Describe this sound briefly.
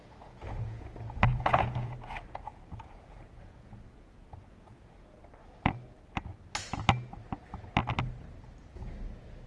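Many irregular sharp knocks and clicks inside a steel shipping container.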